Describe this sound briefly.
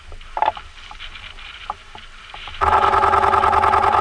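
Small waves lapping and splashing against shoreline rocks, with many small pops and a low rumble.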